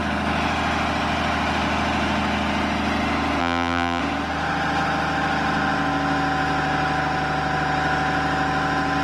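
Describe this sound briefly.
The diesel engine of a 1986 Peterbilt 310 front-load garbage truck.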